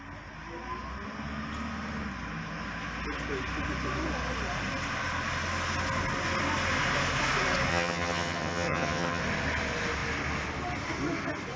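Small red tour bus driving past on wet pavement: engine running low under a hiss of tyres on the wet surface. The sound grows louder to a peak about two-thirds of the way through, then eases off.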